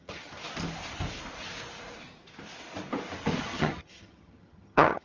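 A cloth wiped and rubbed across the top of a bedside table for a few seconds, with a few small knocks, then one sharp knock about four and a half seconds in.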